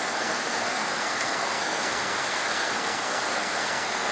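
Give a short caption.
Heavy rain falling steadily on palm fronds and foliage, an even hiss of downpour.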